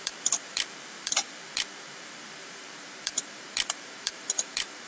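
Computer mouse clicking while operating CAD software: about a dozen sharp clicks at irregular spacing, some in quick pairs, with a pause of over a second in the middle, over a steady faint hiss.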